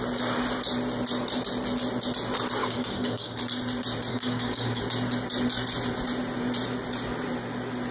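Puppy's claws clicking on a hard wood floor as it runs, a quick irregular patter that thins out about halfway through, over a steady low hum.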